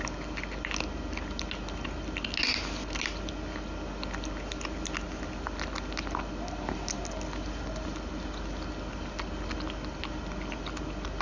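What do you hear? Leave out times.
Tabby kitten eating wet cat food and dry kibble close to the microphone: irregular wet chewing and crunching, with a few much louder sharp crunches scattered through.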